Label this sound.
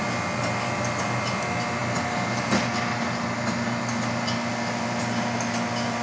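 soft serve machine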